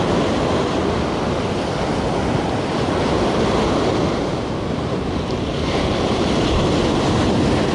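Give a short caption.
Ocean surf breaking and washing up the beach in slow swells.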